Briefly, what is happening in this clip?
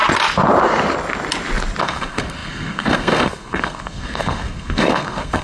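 Footsteps crunching and scuffing on dry leaves and dirt, with scattered small clicks and crunches.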